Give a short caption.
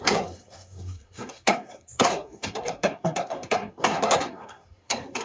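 Irregular metal clanks, knocks and rattles as a two-burner gas stove's sheet-metal body and brass gas valve-and-pipe assembly are handled and worked loose.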